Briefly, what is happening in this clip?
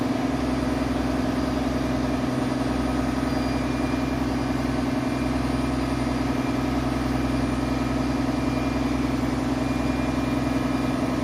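Boat engine running steadily at constant speed, heard loud from on board.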